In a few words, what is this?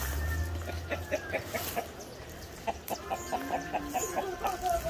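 chicken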